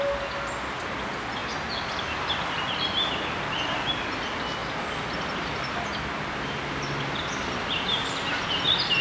L'Aquila, Villa Comunale - 2017-05-22 10-Villa Comunale